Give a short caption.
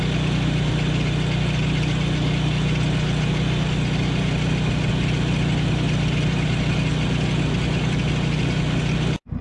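Lucas Mill swingblade sawmill's petrol engine idling steadily.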